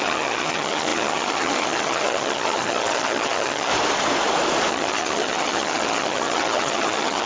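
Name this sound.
river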